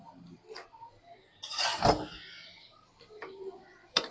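A utensil scraping and clinking against a metal pan of cooked mutton keema, with a louder knock about two seconds in and a few sharp clinks near the end.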